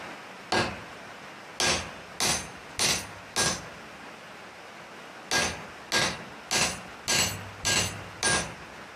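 Wooden hatchet handle rapped end-down on a steel rail anvil: eleven sharp knocks with a brief metallic ring, in a run of five and then, after a short pause, a run of six, a little under two a second. The blows drive the handle up into the hatchet head to seat it firmly.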